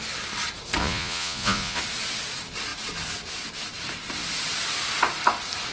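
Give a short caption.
A cloth rag rubbing and wiping over an oak rocking chair, taking off excess refinishing oil. There are scattered light knocks as the chair is handled.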